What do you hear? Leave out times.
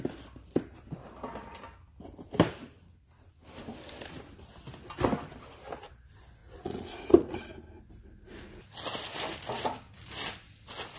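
Cardboard boxes being handled and opened: rustling in a shipping box, a few sharp knocks as boxes are set down on a concrete floor, and tearing.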